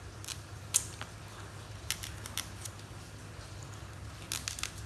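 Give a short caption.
Vegetables being cut by hand with a small knife: crisp cutting clicks in quick bursts, several times over, over a low steady hum.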